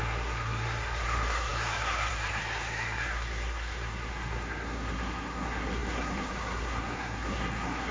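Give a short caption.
Tractor diesel engine running steadily under load, pulling a trolley heaped with soil.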